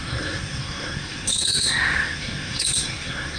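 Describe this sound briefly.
Outdoor birdsong.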